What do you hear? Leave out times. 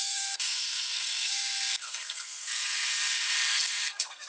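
Power tools working wood in short sections that switch abruptly from one to the next: a sanding disc on an angle grinder rubbing against a board, and a table saw cutting a hardwood strip. The sounds are loud, with steady motor hums underneath.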